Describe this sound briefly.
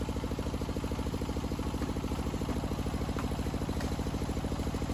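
Engine-driven table circular saw ripping a teak log: the engine runs steadily under the blade's load.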